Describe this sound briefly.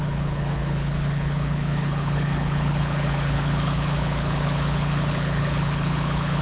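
Core aerator's small gasoline engine running steadily.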